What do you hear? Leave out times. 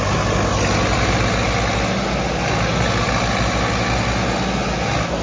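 Diesel tractor engines running steadily under load while one tractor tows another, stuck with its loaded trolley, out of mud on a chain. The engine sound changes abruptly a few times.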